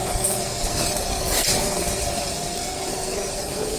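Steady low background hum with one short, sharp click about one and a half seconds in.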